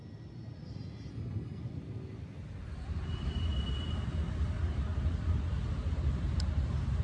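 Low, uneven outdoor rumble that grows louder about two and a half seconds in, with a brief high tone a little later.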